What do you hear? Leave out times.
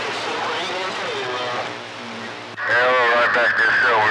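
CB radio receiving after the mic is unkeyed: receiver hiss with faint, garbled voices of distant stations.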